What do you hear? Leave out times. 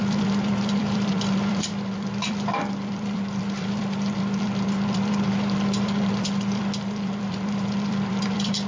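Steady low hum and hiss in a kitchen.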